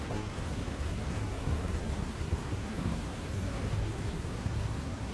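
Rushing river water in a rocky stream bed, a steady, even hiss without let-up.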